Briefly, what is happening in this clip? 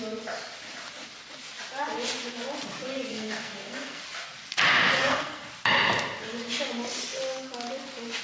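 Voices talking quietly, broken by scattered knocks and thumps from cutting up a carcass on a work surface.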